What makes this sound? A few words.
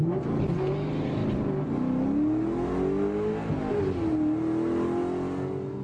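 car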